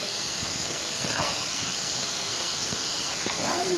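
A sharp wooden knock and a few fainter knocks as a carved teak nameplate is set down and settled on a small wooden stand, over quiet outdoor background hiss.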